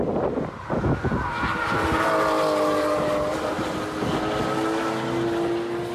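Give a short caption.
Cars driven hard past one after another, engines revving up and dropping back at several gear changes.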